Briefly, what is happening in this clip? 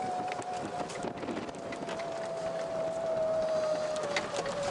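Golf cart driving along a cart path.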